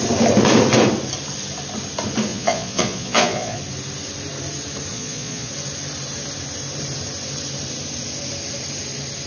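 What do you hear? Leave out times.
Metal pots, pans and a cooking utensil clanking and scraping on a gas stove as a pan is stirred: a long run of knocks and scrapes through the first two-thirds.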